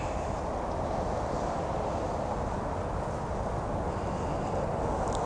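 Steady low rumble and hiss of background noise, with no distinct events.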